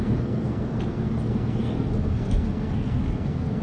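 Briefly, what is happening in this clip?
Steady engine and road noise inside a moving city bus, with a few brief clicks or rattles.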